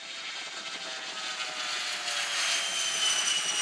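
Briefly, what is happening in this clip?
A light single-engine propeller airplane flying overhead, its engine drone dropping in pitch as it passes. After a brief lull, a twin-engine regional jet takes off.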